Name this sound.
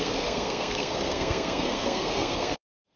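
rain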